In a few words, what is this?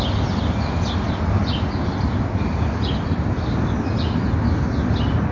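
bird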